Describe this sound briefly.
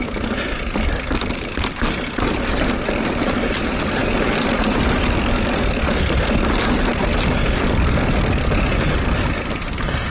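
Full-suspension mountain bike being ridden down a rocky trail: a steady rush of wind and tyre noise with constant rattling clicks and knocks from the bike.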